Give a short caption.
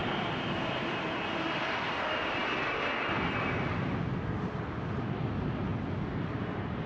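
Twin-engine jet airliner's turbofan engines at takeoff power as the airliner rolls down the runway and lifts off.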